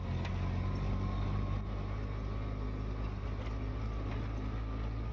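A motor vehicle's engine running steadily, a low even drone with a faint steady whine above it.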